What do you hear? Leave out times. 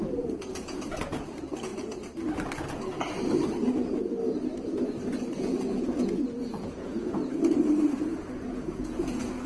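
Domestic pigeons cooing, low repeated coos from several birds overlapping.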